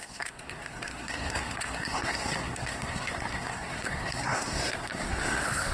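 Cat eating raw chicken wing and egg from a bowl: a run of wet chewing and smacking clicks, with snuffly, congested breathing from a head cold.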